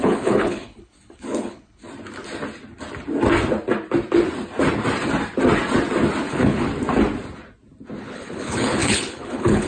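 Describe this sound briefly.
A cardboard cereal box rustling, knocking and scraping on a wooden floor as a cat shoves it around with its head inside, in irregular bouts with short pauses.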